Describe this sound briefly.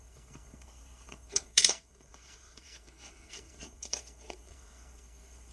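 Scattered light clicks and knocks from cans of PVC primer and PVC cement being handled and set down on a concrete floor.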